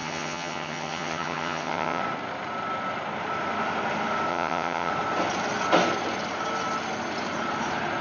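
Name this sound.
truck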